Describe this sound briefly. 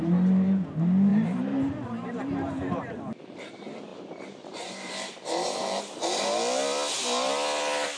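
Volkswagen Polo rally car's engine revving hard on a gravel stage, its pitch repeatedly climbing and dropping as it shifts gears and lifts for corners, in several separate passes.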